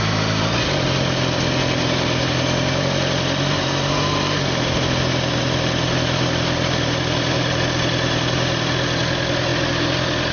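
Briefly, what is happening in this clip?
Honda CBR650R's inline-four engine running steadily.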